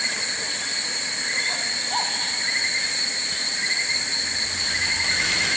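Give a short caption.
Tropical rainforest insect chorus: a steady high-pitched drone with a lower, rhythmically pulsing trill repeating throughout.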